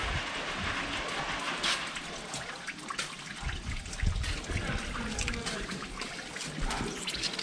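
Whey trickling and dripping out of freshly pressed tofu curds wrapped in wet cloth, as the curds are left to drain, with soft taps and rustles of the wet cloth being folded and smoothed.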